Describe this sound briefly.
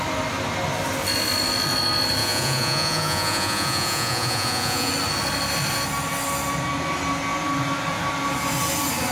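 Homemade planer-knife grinding machine running, its motor-driven abrasive wheel grinding along a long steel planer blade with a steady metallic screech.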